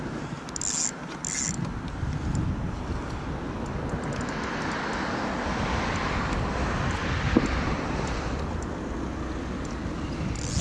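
A car passing on a road close by: tyre noise swells over several seconds and fades, over a steady low rumble of wind on the microphone. Short high buzzes come near the start and again at the end.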